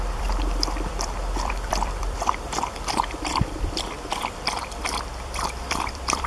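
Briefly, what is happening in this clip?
Siberian Husky lapping water from a small plastic bowl.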